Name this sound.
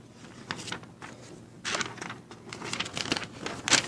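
rustling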